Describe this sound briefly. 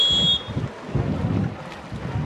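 Three short referee whistle blasts.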